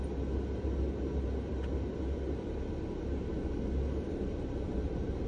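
Steady low rumble inside a car with the engine running.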